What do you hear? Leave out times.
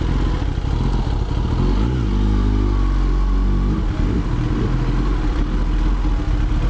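Kawasaki Ninja ZX-10R inline-four running through an Akrapovic full-system exhaust at low speed.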